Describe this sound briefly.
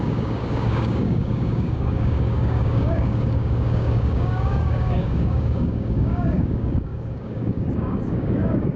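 Steady low engine drone aboard a passenger-and-car ferry, with wind buffeting the microphone.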